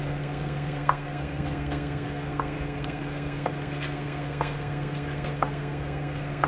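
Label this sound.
knife chopping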